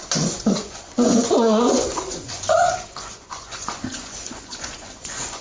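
Five-week-old hound puppies crowding over a bone, giving short whimpering cries as they jostle; the loudest cry comes about one and a half seconds in. Scattered clicks of chewing and scuffling run underneath and carry on more quietly after the cries stop.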